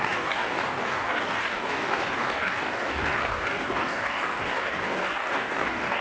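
Audience applauding steadily, thinning a little near the end.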